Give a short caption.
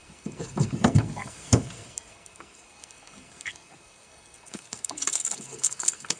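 Handling noise of a freshly landed lake trout in a boat.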